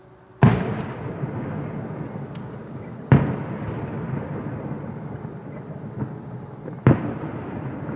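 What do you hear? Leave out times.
Aerial firework shells bursting: four loud booms.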